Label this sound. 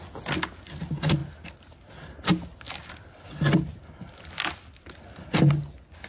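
log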